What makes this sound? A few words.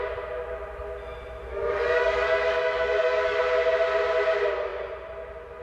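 steam whistle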